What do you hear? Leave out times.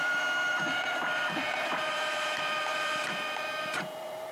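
Compact dye-sublimation photo printer printing a card colour by colour: a steady motor whine as the paper is drawn through each pass.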